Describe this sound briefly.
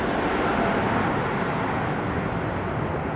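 Boeing 777 freighter's twin GE90 jet engines at takeoff power as it rolls down the runway, lifts off and climbs away.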